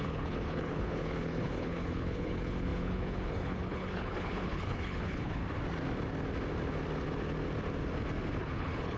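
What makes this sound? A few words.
motorcycle engine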